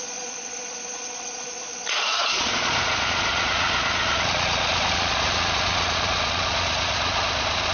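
A steady hiss, then a click about two seconds in, and the tractor's engine starts on its first-ever run and settles into a steady idle.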